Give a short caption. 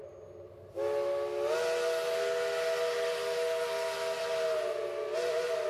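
Steam locomotive's chime whistle blowing long blasts of a three-note chord. The pitch sags and wavers as it is played.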